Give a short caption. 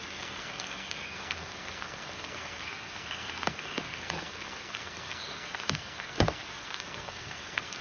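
Steady rain falling on forest foliage, with a few heavier drops striking sharply now and then.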